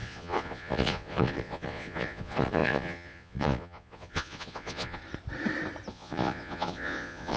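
Several sharp knocks and clicks of a car's plastic front bumper corner and wheel-arch trim being handled and pushed into place, the loudest a little under three and a half seconds in.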